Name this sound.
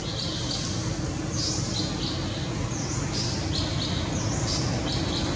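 bird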